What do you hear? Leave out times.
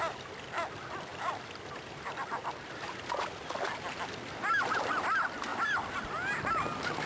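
A flock of gulls calling.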